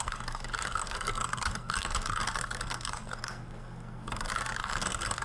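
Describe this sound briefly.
Fast continuous typing on a Redragon Kumara K552 mechanical keyboard with lubed Outemu Red linear switches.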